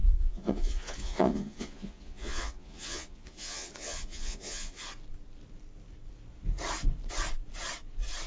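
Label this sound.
sponge brush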